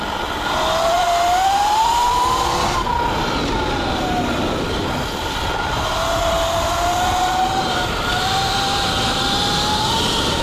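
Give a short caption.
Sur-Ron electric dirt bike's motor and drivetrain whining, rising and falling in pitch as the rider rolls the throttle on and off, over steady wind rush and trail noise.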